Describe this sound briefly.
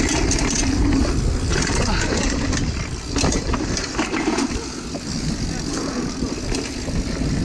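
2013 Kona trail hardtail mountain bike ridden over bumpy dirt singletrack: the tyres keep up a low rumble while the frame and drivetrain rattle, with frequent sharp knocks as it hits roots and bumps.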